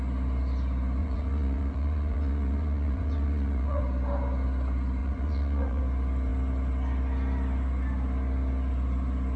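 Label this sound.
motor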